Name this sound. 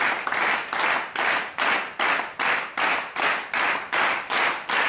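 clapping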